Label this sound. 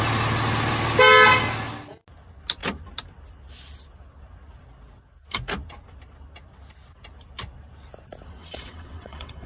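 car horn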